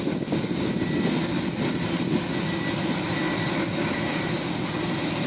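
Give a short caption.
Indian Railways diesel locomotive's engine running steadily at close range, a loud continuous low rumble with a hiss above it.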